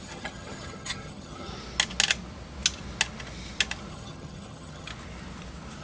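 Screwdriver clicking on the screw terminals of a furnace control board as a thermostat wire is fastened: a handful of sharp clicks in the first four seconds, several close together around two seconds in. Under them, and alone afterwards, a faint low hum.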